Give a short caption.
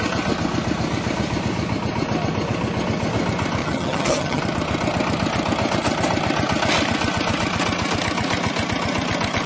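Exposed single-cylinder diesel engine of a Chinese three-wheeled farm vehicle idling steadily, a fast, even chugging.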